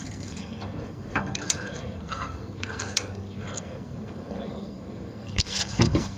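Hand-operated come-along cable winch being ratcheted: irregular metallic clicks and knocks from the ratchet as the handle is worked, with a louder clatter about six seconds in.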